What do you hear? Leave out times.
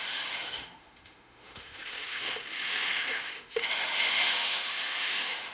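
Sun Joe reel lawn mower's spinning reel blades whirring and clicking as it is pushed through grass.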